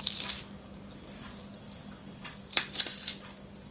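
Garlic cloves squeezed through a metal garlic press, in two short bursts: one at the start and another just under three seconds in.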